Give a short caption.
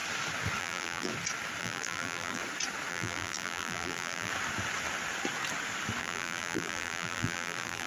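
Steady rain falling, with scattered drops tapping close by at irregular intervals, over the rush of floodwater running through an arroyo.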